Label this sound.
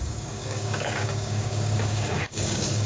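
frying food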